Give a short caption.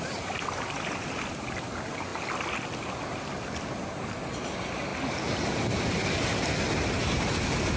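Ocean surf breaking and washing up a beach, swelling and easing in slow surges, with wind on the microphone.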